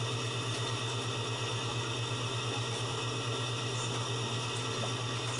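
Steady low hum of a running cooling fan, with a fast even flutter.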